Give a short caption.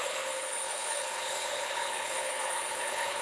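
Einhell bench grinder running while a rusty hammer head is pressed against its grinding wheel, grinding off rust and metal. A steady grinding noise over the motor's steady whine.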